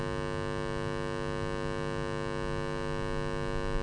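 Steady electrical mains hum from the microphone and sound system, a buzz of many steady tones held at one level.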